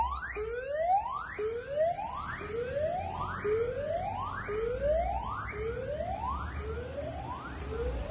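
Ambulance siren sounding a repeated rising whoop, about one sweep a second, each climbing and then dropping back sharply. It fades slightly near the end as the vehicles pass.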